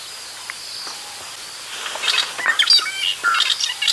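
Wild birds calling: after a quiet first half, a quick series of short chirps and upward-sweeping notes, over a faint steady high-pitched drone.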